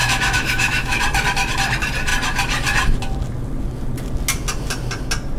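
Rapid scraping strokes of a utensil beating cornstarch into pineapple liquid in a small skillet. The fast strokes stop about two and a half seconds in, followed by a few light taps.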